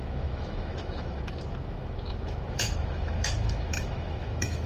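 Close-miked eating sounds of a person chewing a mouthful of black-bean instant noodles: a few short sharp clicks, the loudest about two and a half seconds in, over a steady low hum.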